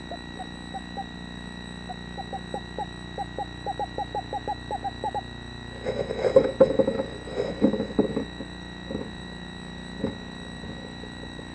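Screech owl calling inside a nest box during courtship: a series of short, same-pitched hoots that come faster and faster. Then, about six seconds in, a louder two-second jumble of scuffling as the owls move against each other, and a few fainter notes after it.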